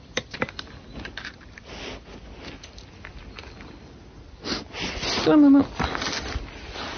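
Footsteps on a dirt forest path strewn with dry leaves and roots, with scattered crunches and scuffs, rising to a louder rustling flurry about four and a half seconds in as the walker hurries, broken by a short "oh".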